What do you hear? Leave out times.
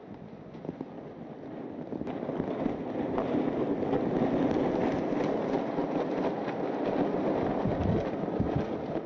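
Hurricane Katrina's wind blowing hard with rain, full of rapid crackling and flapping.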